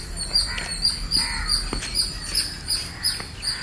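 Birds chirping faintly: a rapid string of short, high chirps repeating throughout, with a few lower calls mixed in.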